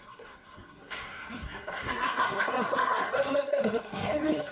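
Several people laughing and chattering together; the laughter builds from about a second in.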